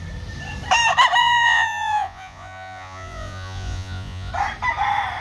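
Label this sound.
rooster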